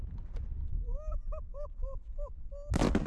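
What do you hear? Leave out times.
A quarter stick of dynamite exploding.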